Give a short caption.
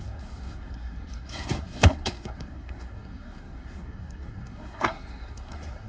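Boxed tool sets and cases being handled in a toolbox drawer, with several knocks of boxes and drawers.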